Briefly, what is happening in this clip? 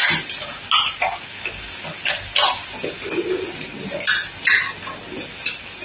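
Close-miked eating sounds of fufu with slimy ogbono soup.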